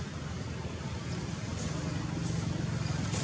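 Steady background rumble of road traffic, with a low engine hum that grows a little stronger about halfway through.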